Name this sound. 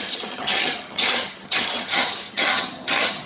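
ratchet wrench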